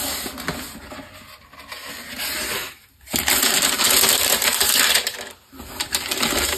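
A cardboard shoebox is handled and opened, then tissue paper inside is crinkled and rustled loudly from about three and a half seconds in for some three seconds before the handling grows quieter.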